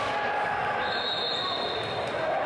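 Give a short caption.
Indistinct voices and chatter echoing around a gymnasium during a pause in a volleyball game, with a volleyball bouncing on the hardwood floor and a couple of brief high squeaks.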